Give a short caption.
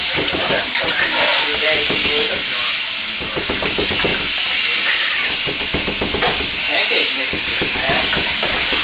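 A cat's paws and claws scratching and rubbing at a hard clear plastic container: a continuous scratchy rustle broken by many small clicks and scrapes.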